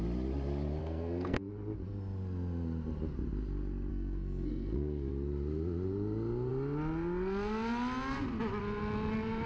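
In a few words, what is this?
motorcycle engine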